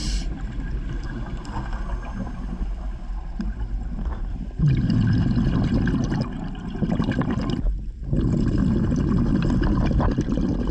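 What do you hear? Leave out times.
Scuba breathing heard underwater.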